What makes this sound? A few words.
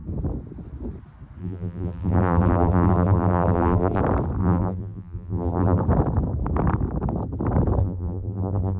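wind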